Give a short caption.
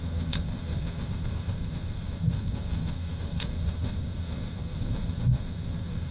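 Steady low electrical hum under a handful of sharp computer keyboard and mouse clicks.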